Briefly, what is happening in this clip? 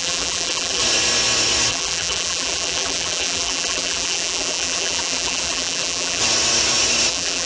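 Cordless drill running steadily without a break, spinning the engine's oil pump through a priming tool to prime a freshly built engine's oil system; oil has just reached the rocker arms.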